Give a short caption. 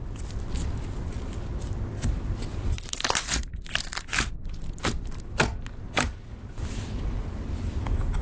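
Red slime being kneaded and pressed by hand on a wooden tabletop.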